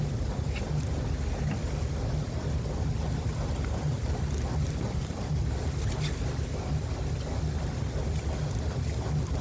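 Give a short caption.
A fishing boat's engine running steadily under wind buffeting the microphone.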